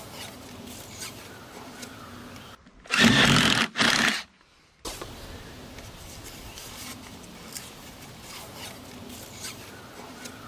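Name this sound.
cordless drill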